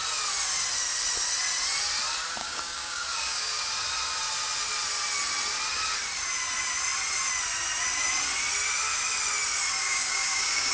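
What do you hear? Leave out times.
The LEGO Technic 42129 Mercedes-Benz Zetros trial truck's two L-motors and gear train whining as the truck crawls along, the pitch wavering up and down with the load.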